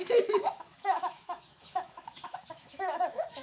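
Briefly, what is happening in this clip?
A baby laughing, with an older child laughing along.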